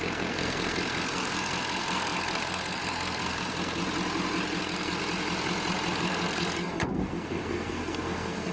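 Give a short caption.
2012 GMC Sierra 3500HD's 6.6-litre Duramax turbodiesel V8, fitted with an aFe intake, idling steadily with the hood open.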